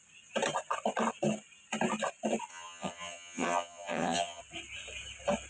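Irregular light clicks and knocks of a spoon against a frying pan and seasoning containers, as sugar is added to a pan of simmering tomato sauce.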